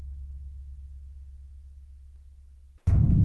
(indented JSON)
{
  "title": "Moyeuvre-Grande, France - Doors",
  "date": "2016-11-12 15:05:00",
  "description": "Playing with 3 different metallic doors, in the underground mine. Doors are coupled because it's an access to 3 tunnels beginning from here.",
  "latitude": "49.25",
  "longitude": "6.05",
  "altitude": "215",
  "timezone": "Europe/Paris"
}